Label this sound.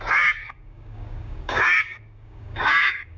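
duck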